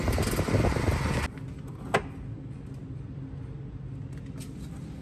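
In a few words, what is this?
tractor engine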